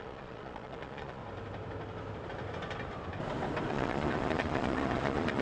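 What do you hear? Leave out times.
Large tracked bulldozer's diesel engine working under load as its blade pushes debris, with a steady deep engine note and clatter.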